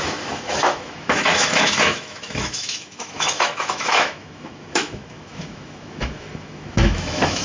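Close handling noise: irregular rustling, light clicks and clatter, with a sharp thump about seven seconds in.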